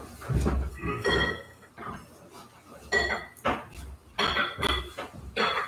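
Glass cruets and metal altar vessels clinking about five times, each clink ringing briefly as they are handled and set down. This is the handling of the vessels during the ablutions after Communion.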